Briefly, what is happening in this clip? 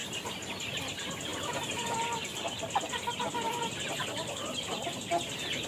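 Brahma chickens feeding at a dish of wet feed, giving soft, scattered clucks with faint pecking clicks.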